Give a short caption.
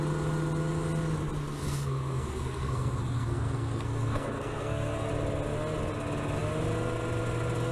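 Arctic Cat snowmobile engine under way.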